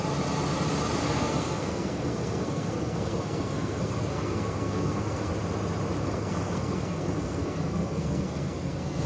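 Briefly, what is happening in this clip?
A Toyota Kijang's engine and exhaust, fitted with a stainless HKS Suos tip on the standard muffler, droning steadily while the car drives, heard from inside the cabin.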